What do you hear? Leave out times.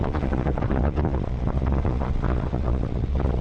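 Car driving, with steady engine and road rumble and wind on the microphone.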